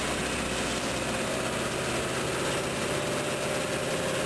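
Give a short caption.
Orion transit bus running, with a steady whine over the engine and drivetrain drone. The tones shift as it changes speed.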